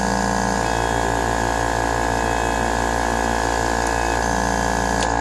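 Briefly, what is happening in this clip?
Home-built pick-and-place machine at work.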